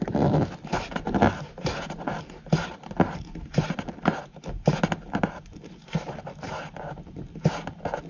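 Irregular small clicks and rustling scrapes as a gloved hand twists a wind-deflector mounting knob tight on its bracket.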